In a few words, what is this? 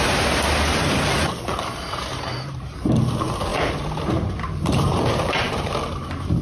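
rain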